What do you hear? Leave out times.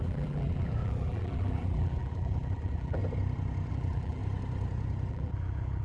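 Motorcycle engine idling close by, a steady low throb.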